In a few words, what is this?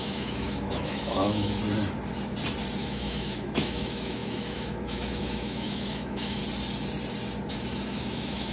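spray can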